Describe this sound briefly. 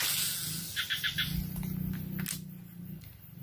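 A rod and reel being cast: a sharp click, a rushing swish as the lure flies out with a low whir of the spinning spool.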